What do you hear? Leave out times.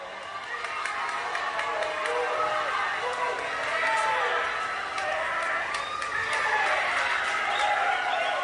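Crowd of swim teammates yelling and cheering a swimmer on at poolside, many voices overlapping.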